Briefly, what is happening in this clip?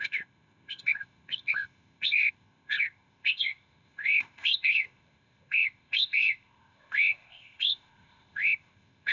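Red-whiskered bulbul calling.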